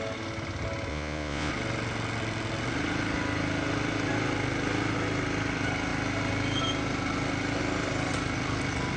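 Off-road buggy engine running steadily.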